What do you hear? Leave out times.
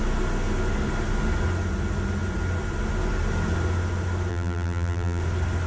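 A bus engine, heard from inside the upper deck, runs at idle with a steady cabin hum.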